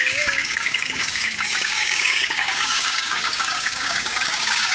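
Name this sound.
frying food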